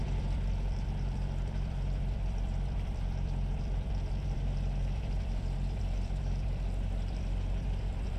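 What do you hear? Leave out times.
Idling truck engine giving a steady low drone.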